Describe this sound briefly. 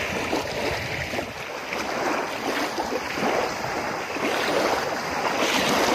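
Small motor scooter engine running at low speed along a rough track, through a few cuts.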